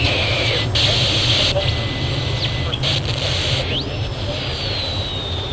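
Eerie ambient drone: a steady low rumble under a high hiss, with thin whistling tones that glide. Near the start one whistle falls briefly; about four seconds in another rises sharply and then sinks slowly over two seconds.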